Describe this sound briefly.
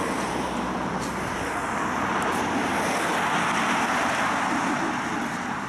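City road traffic.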